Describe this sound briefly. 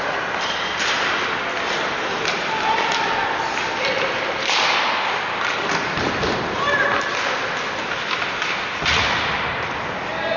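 Ice hockey play in an arena: repeated sharp knocks and thuds of puck and sticks hitting the boards and each other, with distant players' shouts.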